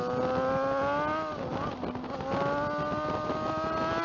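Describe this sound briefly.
2009 BMW S1000RR's 999 cc inline-four engine under hard acceleration.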